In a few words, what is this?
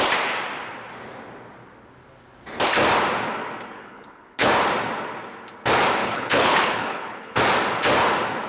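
pistol gunshot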